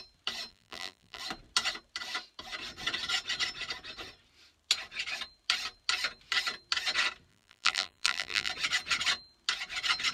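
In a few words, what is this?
rasp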